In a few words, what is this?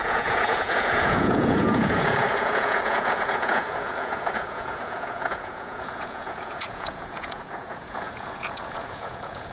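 RC jet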